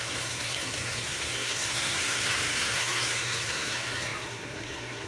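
Beef broth poured from a carton into a hot pot of browned lamb and vegetables, sizzling as it hits the hot pan. The hiss swells to its loudest midway and then dies down near the end.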